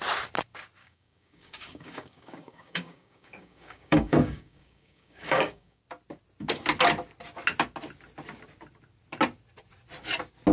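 A handheld electric planer, motor switched off, being handled and set onto a wooden jointer table: irregular knocks, clunks and scraping of its plastic body and base against wood. The loudest clunks come a little before halfway and near the end.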